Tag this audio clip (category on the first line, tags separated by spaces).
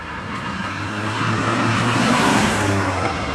Sound effects > Vehicles
vehicle automobile